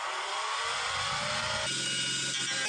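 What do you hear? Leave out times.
Pen lathe motor starting and spinning up to full speed.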